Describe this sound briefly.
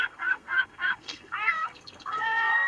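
A flock of geese honking.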